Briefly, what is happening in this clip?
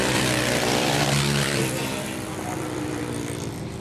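Racing quad bike engines revving up and down hard as the quads lap the track, the pitch climbing and dropping again and again. The sound jumps abruptly a few times.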